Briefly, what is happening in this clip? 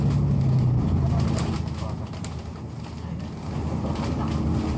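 Double-decker bus's diesel engine heard from inside the cabin.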